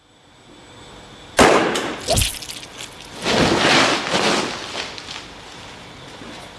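A sudden loud bang with a ringing tail about a second in, a second, lower knock just after, then a rough rushing noise lasting about a second.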